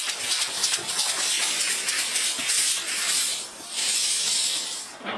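Model-rocket motor in a homemade firework burning with a loud, steady hiss. The hiss dips briefly, then cuts off about five seconds in.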